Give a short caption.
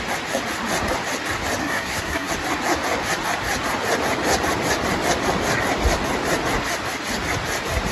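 Folding hand saw cutting through a log, with a steady rasp of back-and-forth strokes through the wood.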